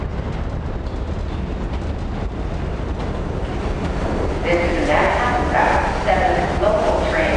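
Subway train running with a steady low rumble. About four and a half seconds in, wavering higher tones join it.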